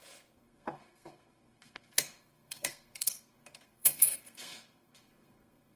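Scattered light clicks and rustles of hands handling a stitched leather sample and the presser feet of a Consew 229 post-bed sewing machine, which is not running. The loudest clicks come a little past three and a half seconds in.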